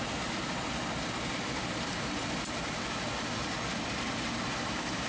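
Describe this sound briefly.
Two coupled diesel-electric locomotives running light, their engines giving a steady, loud rumble as they move past and away. Scattered sharp clicks sound throughout.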